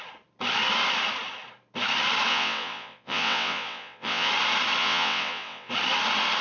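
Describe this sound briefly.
Electric food processor pulsing in about a dozen short bursts, each starting abruptly and winding down as the motor stops, its blades chopping basil, walnuts and garlic into pesto while olive oil is drizzled in through the feed tube.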